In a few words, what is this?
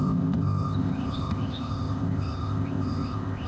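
garbage truck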